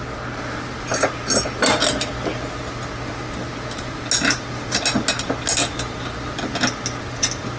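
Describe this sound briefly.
Small metal parts being handled and fitted: scattered clicks and light clinks as a steel motor bracket and a screw knock against a drill press head, in several short clusters.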